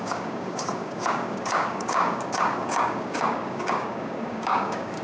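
Kitchen knife chopping an onion into small squares on a plastic cutting board: a run of sharp taps, about two a second, unevenly spaced.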